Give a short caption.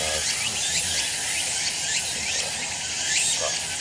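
A man's low, quiet ritual chant, with steady high buzzing and many short chirps throughout.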